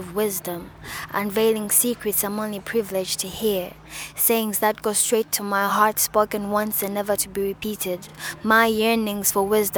Showgrounds, Lusaka, Zambia - Yvonne Sishuwa aka Winter celebrates her ancestry place, her country, and her grandmother…
We were making these recordings while sitting in a beautiful public garden ay Showgrounds; you’ll hear the birds and the sound of a pond in the background.
Yvonne is a student at UNZA and poet member of Bittersweet poetry Zambia.